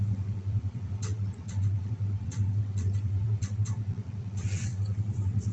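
A low steady hum with faint, scattered small clicks and a brief rustle about four and a half seconds in.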